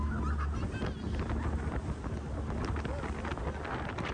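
Motorboat under way: wind buffets the microphone in crackling gusts over a steady low rumble from the boat.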